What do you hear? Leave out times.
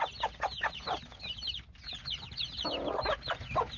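Korean native hen clucking in quick runs among her chicks.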